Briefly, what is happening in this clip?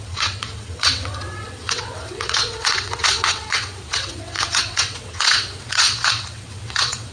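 A 2x2 speed cube being turned fast by hand.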